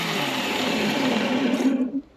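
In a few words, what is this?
mixer grinder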